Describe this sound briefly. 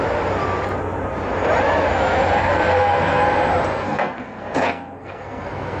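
Bauer BG 25 piling rig's diesel engine and hydraulics running.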